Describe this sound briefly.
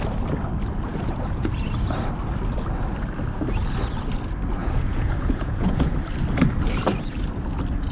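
Water moving against a fishing kayak's hull while it is pulled along by a hooked fish, with wind rumbling on the microphone. A few light clicks and knocks come through now and then.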